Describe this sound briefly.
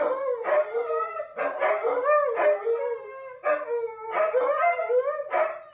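Two huskies howling together: long, wavering calls that rise and fall in pitch and overlap one another, broken by short gaps.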